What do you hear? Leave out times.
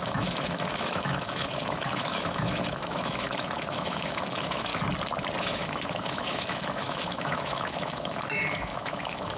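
Thick sauce simmering and bubbling in a stainless steel pot.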